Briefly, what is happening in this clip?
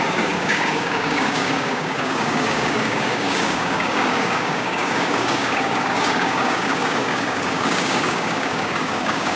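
Concrete mixers running: a steady mechanical din with irregular clattering as the mix tumbles in the drums.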